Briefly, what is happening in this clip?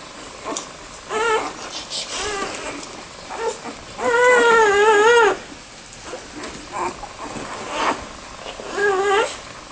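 Newborn Australian Shepherd puppies whimpering and squealing in short wavering cries with small squeaks between.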